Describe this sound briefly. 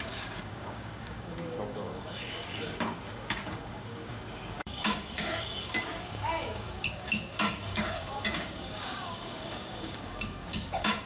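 Metal spatulas clacking and scraping against a flat griddle as food is chopped and turned, over a steady frying sizzle.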